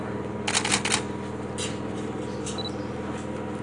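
DSLR camera shutter firing a quick burst of four or five clicks about a second in, then single shutter clicks, over a steady low hum.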